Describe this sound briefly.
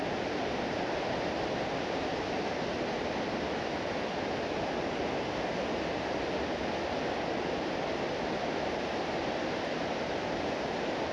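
Fast-flowing river rushing over rapids: a steady, loud wash of moving water with no breaks.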